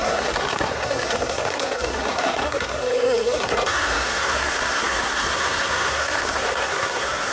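KitchenAid electric hand mixer with twin beaters running steadily, beating heavy cream into cream cheese in a glass bowl. Its tone changes about halfway through.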